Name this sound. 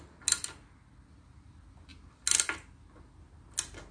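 hand tool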